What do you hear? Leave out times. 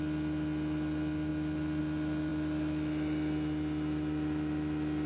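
Rans S6 microlight's engine and propeller running steadily in level flight, heard from inside the cockpit.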